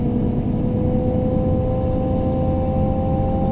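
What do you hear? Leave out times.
2014 MAN Lion's City CNG city bus heard from inside while under way: its natural-gas straight-six engine and ZF Ecolife six-speed automatic gearbox whine rising in pitch as the bus accelerates.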